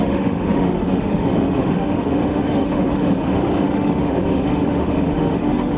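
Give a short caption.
Steady engine and road hum inside a moving truck's cab.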